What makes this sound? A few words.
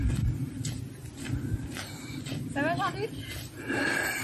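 wind noise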